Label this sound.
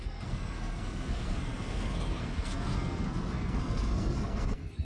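urban ambience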